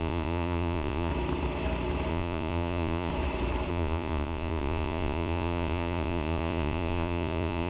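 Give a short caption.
Dune buggy engine running loud and steady as the buggy drives across the sand, with a deep low rumble underneath.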